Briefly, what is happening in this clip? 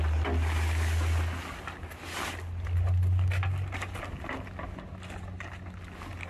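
Plastic tarp rustling and crinkling as it is handled and pulled over a roof rack, with light ticks, over a low steady rumble that comes and goes.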